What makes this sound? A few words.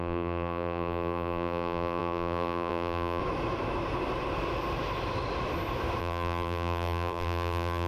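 freight train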